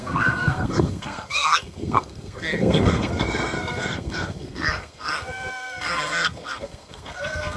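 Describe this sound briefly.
A flock of domestic geese honking, with short repeated calls coming in quick runs, several birds calling over one another.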